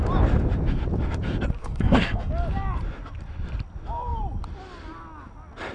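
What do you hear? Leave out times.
Players shouting across an open field during a flag football play.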